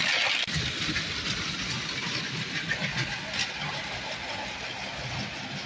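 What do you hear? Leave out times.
Motorised Lego train running on plastic track.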